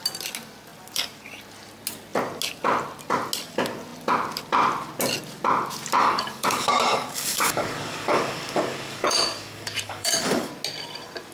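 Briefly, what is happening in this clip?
Metal spoon and chopsticks clinking and scraping against a ceramic bowl while stirring noodles into soup: a long run of irregular sharp clinks, some ringing briefly.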